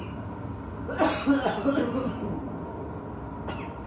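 A short, cough-like burst of voice about a second in, over a steady low rumble.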